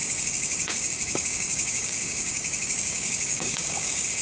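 A dense chorus of crickets chirring steadily at a high pitch. A few sharp clicks cut through it, the loudest about a second in and again after three and a half seconds.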